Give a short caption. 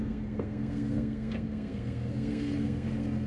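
Bobcat E35 compact excavator's diesel engine running steadily while digging. Several brief sharp clanks sound through it.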